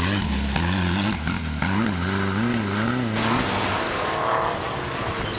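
Off-road racing buggy engine revving hard, its note rising and falling again and again as it drives up a dirt bank, then dropping away as the buggy draws off, with another engine faintly in the distance.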